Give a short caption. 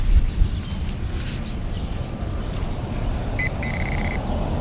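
Handheld metal-detecting pinpointer beeping as it is worked through the soil of a freshly dug hole, picking up the buried coin.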